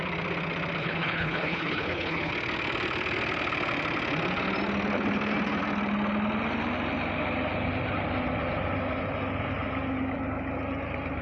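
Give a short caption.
Diesel tractor engine running steadily while pulling a seed drill through ploughed soil.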